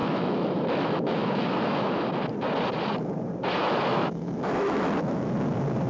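Jet noise of Northrop F-5 fighters in flight: a steady, loud rushing noise that changes abruptly in tone several times.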